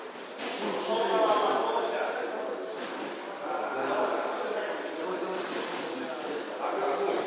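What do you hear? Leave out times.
Several people's voices talking indistinctly in a large gym hall, with a few sharp slaps of boxing gloves landing during sparring.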